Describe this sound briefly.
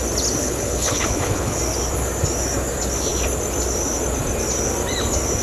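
Steady, high insect chorus with a fine pulsing, under scattered short, high bird notes that drop in pitch.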